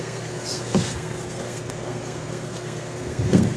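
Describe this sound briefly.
A paper label being scraped and peeled off a plastic car battery case by hand.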